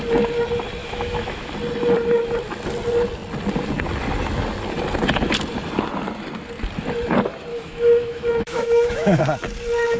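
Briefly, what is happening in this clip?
Mountain bike ridden fast down a dirt forest trail, picked up by a handlebar-mounted camera: constant rattle and rumble of tyres and frame over the ground.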